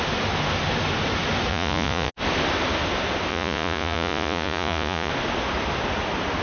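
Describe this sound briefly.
Mountain stream rushing down rocky cascades into pools.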